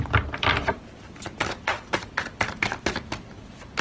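A tarot deck being shuffled by hand: a quick, irregular run of crisp card snaps and flicks.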